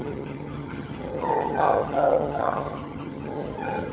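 A dog barking a few short times, from about one and a half to three seconds in, over a steady low hum of the kennel building.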